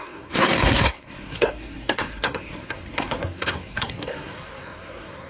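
Two short bursts from a power wrench turning a socket on the lower shock absorber mounting bolt, the second about half a second long. Then comes a run of sharp, irregular metallic clicks as a wrench works the shock's upper mounting nut.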